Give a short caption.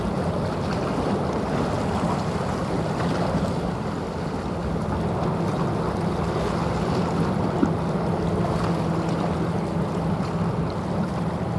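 Steady low drone of a large bulk carrier's diesel engine passing close by, mixed with wind noise on the microphone and the wash of water.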